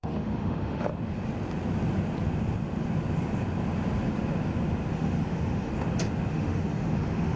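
Steady low rumble of an Airbus A380's cabin in flight on descent, heard at a window seat over the wing: engine and airflow noise, starting abruptly just after the start, with a couple of faint clicks.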